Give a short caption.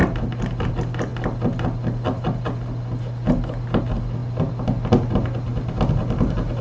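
A plastic pry tool scraping and clicking against a laptop screen's bezel strip on a wooden bench, in short irregular bursts of small clicks.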